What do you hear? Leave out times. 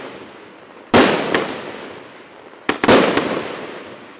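A 19-shot, 1.2-inch firework cake firing its shots.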